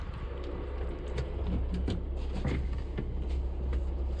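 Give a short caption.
Steady low rumble aboard a fishing boat at sea, with scattered sharp clicks and knocks.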